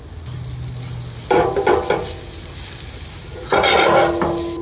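Silicone spatula stirring flour into melted butter in a stainless steel skillet. It knocks against the pan twice, about one and a half seconds in and again near four seconds, and the pan rings briefly after each knock.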